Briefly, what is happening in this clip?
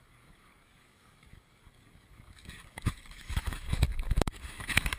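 Water lapping and sloshing against a small boat's hull, with faint wind on the microphone and scattered short rushes of noise.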